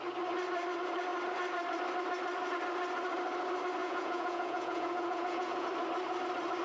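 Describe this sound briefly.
Metal lathe parting off a spinning metal bar with a cutoff blade at a higher spindle speed and faster feed.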